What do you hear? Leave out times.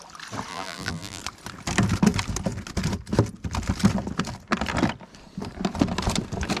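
Gear knocking and clattering on a plastic fishing kayak as a smallmouth bass is reeled in and netted.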